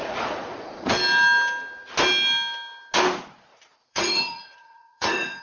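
Five revolver shots about a second apart, each followed by the ringing of a struck steel target.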